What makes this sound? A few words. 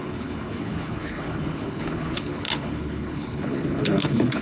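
ratchet wrench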